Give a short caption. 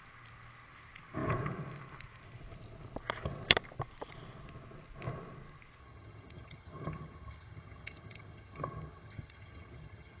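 Underwater sound picked up by a diver's camera: a steady watery hiss and hum with scattered knocks and clicks.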